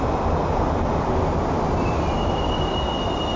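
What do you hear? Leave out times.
Rapid-transit train cars rolling past a station platform with a steady rumble.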